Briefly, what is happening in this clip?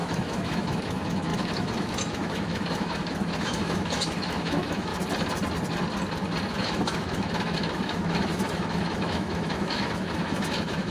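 Motorised draisine towing a coupled car along light railway track: a steady engine drone under continuous clicking and rattling from the wheels and running gear.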